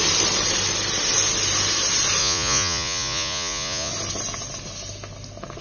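Cold milk poured into a steel pot of hot butter-toasted flour, hissing and sizzling loudly as it hits the hot roux. The hiss fades gradually over about five seconds as the milk cools the pan.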